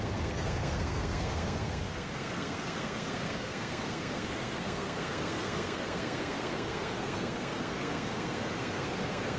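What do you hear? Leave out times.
A waterfall pours into a rock pool of a mountain river gorge with a loud, full rush of white water.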